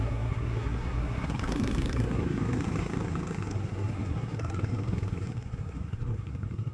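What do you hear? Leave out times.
ATV engine revving unevenly as the quad works its way up and pulls in.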